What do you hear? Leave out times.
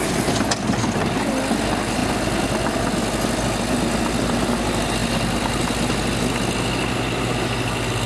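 Cat excavator's diesel engine running steadily while the machine is unloaded off a truck, with a few short clanks.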